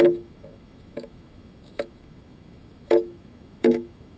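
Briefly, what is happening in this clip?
A series of about eight sharp, irregular clicks and knocks, picked up underwater by a GoPro sealed in its dive housing.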